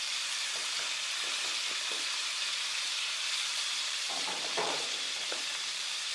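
Monkfish fillet and its poured-on marinade sizzling steadily on a very hot grill pan over a propane grill: a continuous frying hiss.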